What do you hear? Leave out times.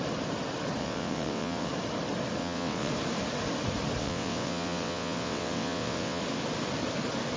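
A six-metre waterfall of brown rain-swollen stream water rushing steadily over a rock face.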